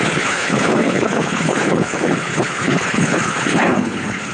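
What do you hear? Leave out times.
Hyundai wheel loader's diesel engine idling steadily.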